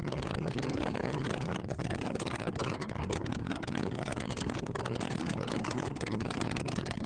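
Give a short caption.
Wind rushing and buffeting across the phone's microphone at the side window of a moving car, over the steady road noise of the car.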